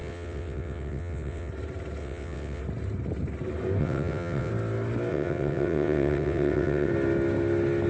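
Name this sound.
outboard motor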